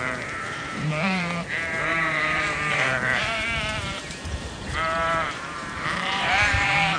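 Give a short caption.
Zwartbles ewes and lambs bleating, many quavering calls overlapping one after another, as the flock is turned out into a fresh field.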